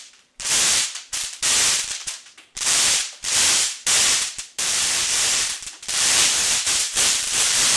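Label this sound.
hiss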